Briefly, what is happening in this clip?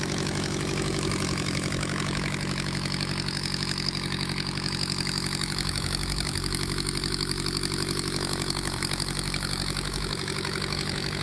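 Teenie Two's air-cooled VW Type 1 flat-four engine idling steadily with the propeller turning, on its first run after new valve adjustment screws were fitted.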